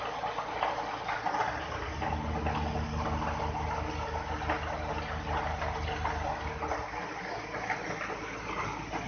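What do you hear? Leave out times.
Ready-mix concrete truck running during discharge: the diesel engine and turning drum hum steadily while wet concrete slides and splashes down the discharge chute.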